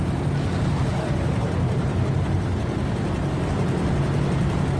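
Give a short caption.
Demolition derby truck engines running steadily in a concrete tunnel.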